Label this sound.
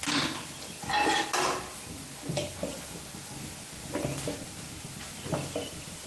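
ladle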